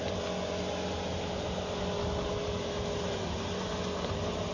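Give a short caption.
Case TV450 compact track loader's diesel engine running steadily as the machine pushes and grades dirt.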